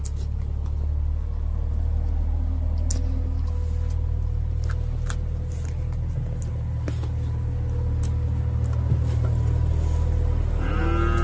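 A steady low rumble runs underneath, with scattered faint clicks and smacks of people eating rice by hand from metal plates; a short voice sound comes near the end.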